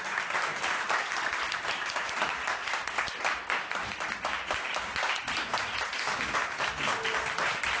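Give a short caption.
A small audience applauding, many hands clapping at once.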